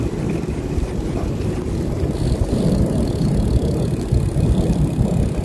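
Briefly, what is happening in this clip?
Hybrid bicycle being ridden: a steady low rumble of tyres and wind on the microphone.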